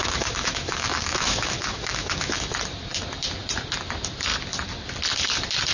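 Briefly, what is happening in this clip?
Aerosol can of primer being shaken, the mixing ball rattling inside it in quick, dense clicks.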